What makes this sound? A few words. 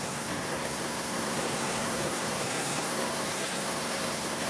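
stream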